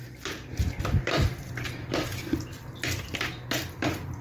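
Diced raw chicken breast in a yogurt and spice marinade being mixed by hand in a plastic tub: irregular wet squishes and light knocks against the tub, a few a second.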